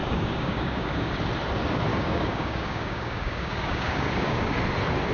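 Sea surf washing on the shore with wind buffeting the microphone: a steady rushing noise with low, gusty rumbles.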